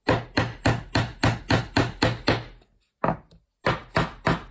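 Claw hammer tapping staples the rest of the way into a thin wooden board: quick, light strikes about three a second, a short pause about three seconds in with a single tap, then another run of strikes.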